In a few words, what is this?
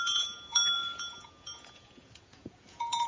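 dog bell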